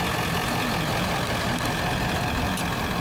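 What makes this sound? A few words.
siren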